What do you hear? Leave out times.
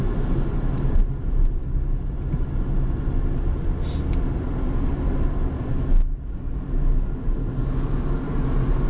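Car engine and tyre road noise heard from inside the cabin while driving, a steady low rumble.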